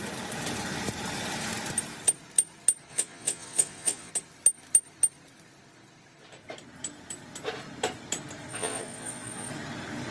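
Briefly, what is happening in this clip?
Stick (arc) welding on a steel tractor front blade: a steady hiss with a low hum.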